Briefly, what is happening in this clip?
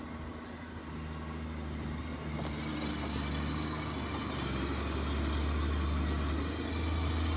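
A motor vehicle's engine running steadily under way, its low note drifting slowly.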